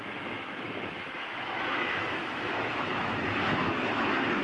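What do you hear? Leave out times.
Boeing 737's twin CFM56 turbofan engines at takeoff thrust as the jet rolls, lifts off and climbs away.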